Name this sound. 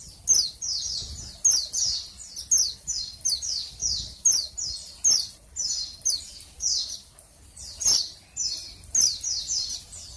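white-eye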